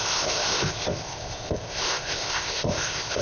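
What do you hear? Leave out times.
Julienned radish being tossed with chili flakes and seasoning by a plastic-gloved hand in a stainless steel bowl.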